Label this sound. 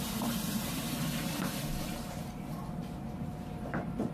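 rolling pin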